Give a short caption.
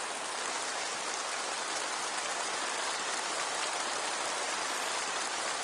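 Sustained applause from a very large crowd in a big hall, a dense, steady wash of clapping with no single claps standing out.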